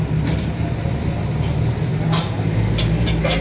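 Steady low hum of an idle stick-welding machine, with a few light metallic clicks and one louder click and scrape about two-thirds of the way in, as the welding rod and electrode holder are handled between welds.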